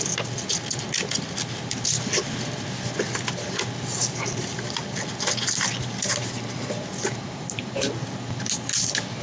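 Paper and sticky tape being handled close to the microphone: irregular crinkles and sharp clicks, with a few louder ones spread through, as tape is put onto the folded paper.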